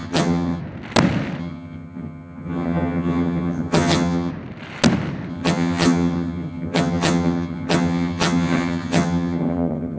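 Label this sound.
fireworks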